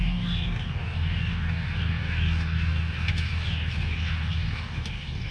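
A large flock of seven-day-old chicks peeping continuously, many small high chirps overlapping, over a low steady hum.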